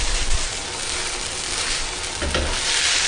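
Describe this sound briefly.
Fried rice sizzling in a hot wok while a wooden spatula stirs and turns it, with scattered short knocks and scrapes of the spatula against the pan.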